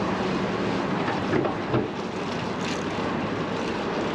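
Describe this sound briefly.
Steady road-traffic and wind noise heard from a moving bicycle weaving through slow city traffic.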